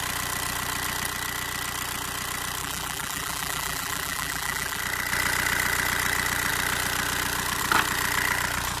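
1.9 TDI diesel engine idling steadily at about 900 rpm with a fast, even ticking, heard close to its rotary injection pump while the pump's timing adjuster is being set. Near the end the sound drops suddenly to a quieter idle.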